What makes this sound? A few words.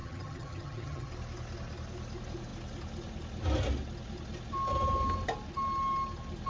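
truck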